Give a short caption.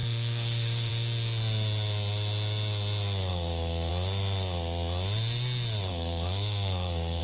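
Gas chainsaw cutting down through a log that is bridged off the ground, to take the tension off it. The engine pitch wavers as the chain bites under load.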